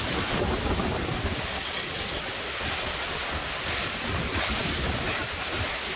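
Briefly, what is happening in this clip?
Hurricane wind and rain on the back side of Hurricane Grace's eyewall, the storm returning from the opposite direction after the calm eye. Continuous gusty wind buffets the microphone.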